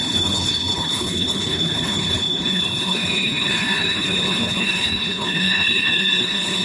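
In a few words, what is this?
freight train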